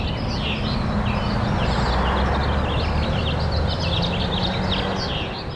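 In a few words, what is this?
birds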